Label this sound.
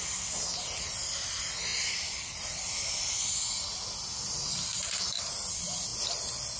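spray can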